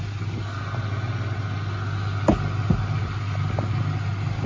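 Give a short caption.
Beko ECOWMB81445LW front-loading washing machine in its wash phase.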